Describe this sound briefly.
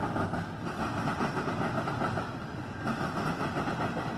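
CN double-stack container freight train rolling past, its wagons' steel wheels running on the rails in a steady, loud rumble that swells and eases slightly as the cars go by.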